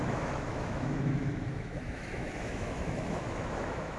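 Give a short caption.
Small ocean waves breaking and washing up the beach.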